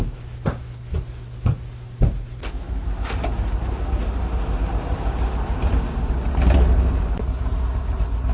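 Footsteps, six thuds about half a second apart, then a steady low rumble that lasts to the end.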